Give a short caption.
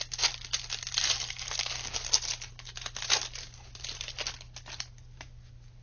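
Foil wrapper of a baseball card pack being torn open and crinkled.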